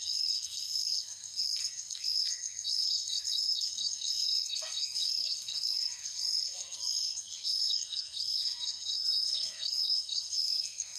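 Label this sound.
insect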